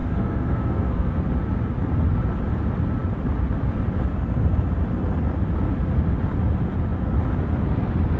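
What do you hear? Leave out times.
Wind noise inside a Tesla Cybertruck's cab at highway speed: a steady rush of air over a low road rumble.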